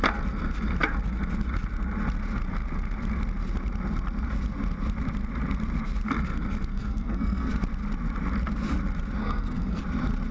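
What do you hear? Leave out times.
Steady wind rumble on a bicycle-mounted GoPro's microphone at speed on a downhill road descent, with scattered sharp clicks.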